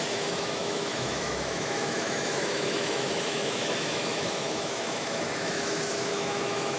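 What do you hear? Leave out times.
CNC router carving pink foam board: a 3 hp water-cooled spindle turning a quarter-inch zero-flute bit at 12,000 rpm, under the steady rush of dust-collection suction through the hose at the spindle. A steady hum drops out and returns a few times as the cut goes on.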